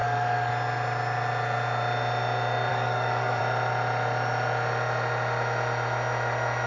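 Small benchtop drill press motor running at a steady speed with a fine bit drilling into a small metal part in a machine vise; a steady hum and whine that cuts in suddenly.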